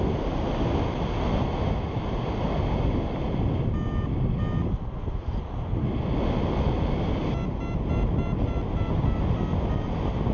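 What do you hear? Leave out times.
Wind rushing over the camera microphone in paraglider flight.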